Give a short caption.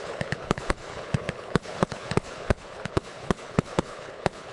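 Fireworks.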